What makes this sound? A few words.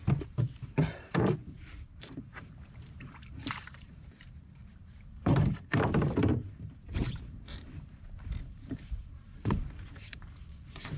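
thumps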